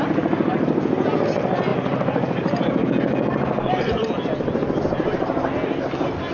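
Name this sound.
helicopter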